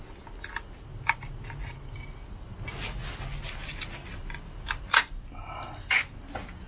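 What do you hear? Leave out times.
Light clicks and taps of a road bike's carbon fork steerer and headset parts being handled, scattered through.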